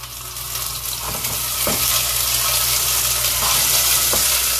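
Food sizzling in hot oil in a pan: a steady hiss that swells over the first couple of seconds, then holds.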